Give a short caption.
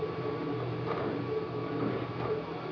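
Wanhao Duplicator 3 dual-extruder desktop 3D printer printing.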